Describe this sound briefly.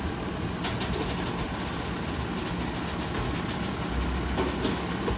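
Front-load garbage truck with a Curotto-Can cart arm: diesel engine running and revving.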